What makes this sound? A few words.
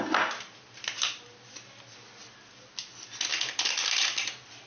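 whisk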